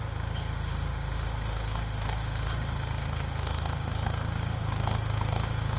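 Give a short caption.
Mahindra tractor's diesel engine running steadily under load, pulling a cultivator through dry soil. It grows gradually louder as the tractor comes closer.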